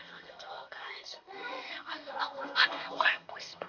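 A child whispering close to the microphone, getting louder about three seconds in.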